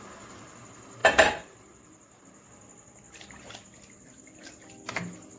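Spatula stirring a thin cornflour-water gravy in a karahi: one loud, brief clatter of spatula on pan about a second in, then light taps and scrapes against the pan over faint liquid sloshing.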